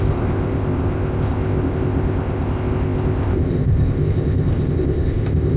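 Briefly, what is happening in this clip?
Steady airliner cabin noise: an even rush of air over a low rumble.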